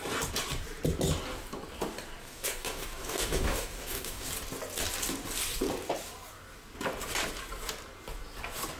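Plastic shrink-wrap being torn and peeled off a sealed trading-card box, crinkling in quick irregular crackles and rustles.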